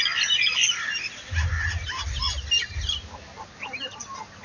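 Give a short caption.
Mynas chirping and chattering faintly.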